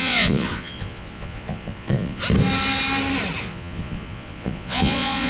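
Dremel cordless electric screwdriver driving a gas detector's case screws back in: three short runs of a steady motor whine, each winding down in pitch when it stops, with a few clicks between runs.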